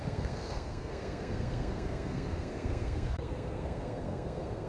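Steady rush of water pouring through the dam's spillway gates and churning the river, with wind buffeting the microphone.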